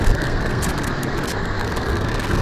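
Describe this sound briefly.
Chunks of marinated liver sizzling in hot oil in a kadai, a steady sizzle with scattered pops and crackles, as they fry on their first side and give off their water.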